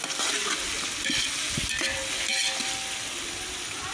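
Flat metal spatula scraping and stirring raw chicken and vegetables around a large metal pot, over a steady sizzle of frying in vegetable ghee (Dalda). Several scraping strokes, with a couple of sharp clinks of metal on the pot.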